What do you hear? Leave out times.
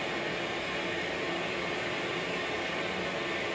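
Film soundtrack of a massive cloud of steam venting from an industrial plant's ventilation shaft: a steady, unbroken rush of noise, played back over a lecture hall's speakers.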